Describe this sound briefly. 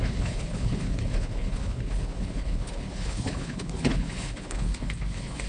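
Footsteps on grass and a dirt path with irregular rustles and knocks from the brush, over a steady low rumble of wind on the microphone.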